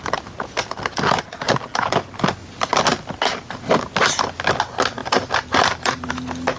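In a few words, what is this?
makeup compacts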